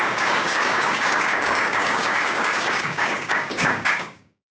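Audience applauding, a steady patter of many hands, which fades out quickly to silence after about four seconds.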